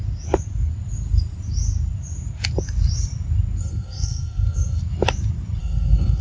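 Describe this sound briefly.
Outdoor forest ambience.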